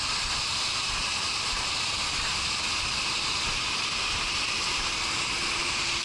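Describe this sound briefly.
Steady outdoor background hiss, even and unbroken, with no clear single source.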